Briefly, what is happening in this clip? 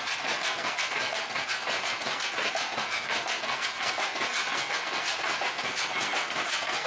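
Motor-driven wooden power loom weaving, its mechanism clattering in a fast, even rhythm.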